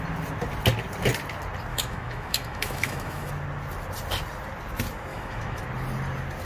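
A few sharp knocks and lighter clicks of objects being handled, the loudest two about half a second in, over a steady low rumble.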